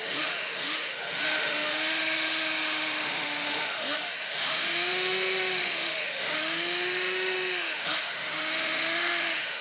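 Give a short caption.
Petrol chainsaw carving into a wooden stump, running at high revs. Several times the throttle drops and opens again, so the engine pitch dips and swings back up.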